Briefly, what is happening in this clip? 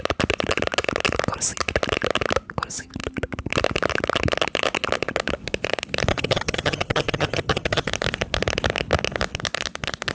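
ASMR trigger sounds: rapid, dense tapping and crackling, mixed with whispering. It goes on steadily.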